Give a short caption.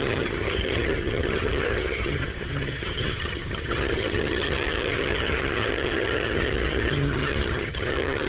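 Wind buffeting the GoPro's microphone as a skier moves downhill.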